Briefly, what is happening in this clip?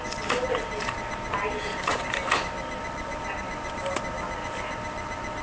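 About six sharp taps and knocks of a rolled paper tube and a tape dispenser being handled on a wooden desk.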